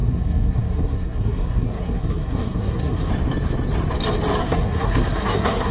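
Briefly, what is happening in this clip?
Hyundai crawler excavators working in a stone quarry.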